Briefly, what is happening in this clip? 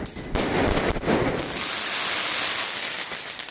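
Sony Azzaro sky-shot cake, which fires its 40 shots four at a time, launching shells that burst overhead.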